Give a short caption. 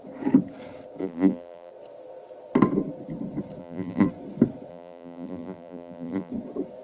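Stainless steel pipe fittings and ball valves being handled and screwed onto a wort pump's head: scattered metallic clicks, knocks and scraping against a wooden board.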